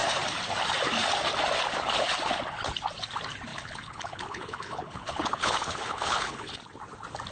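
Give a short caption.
Shallow running water trickling and splashing steadily.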